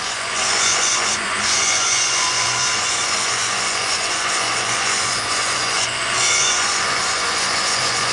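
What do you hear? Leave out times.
Angle grinder with an abrasive disc grinding the teeth of a large metal gear, running steadily with a few brief dips where the disc eases off the work.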